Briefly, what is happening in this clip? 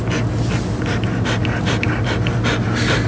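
Standard poodle panting close to the microphone.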